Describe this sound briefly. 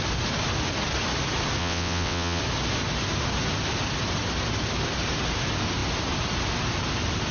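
Typhoon wind and heavy driving rain making a steady, rushing roar.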